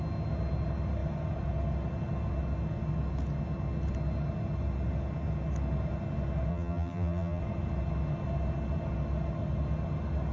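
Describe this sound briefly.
Cabin noise of a Pilatus PC-24 taxiing, its two Williams FJ44 turbofans running steadily at low taxi power over a low rumble.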